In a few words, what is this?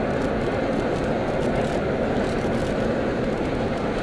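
car interior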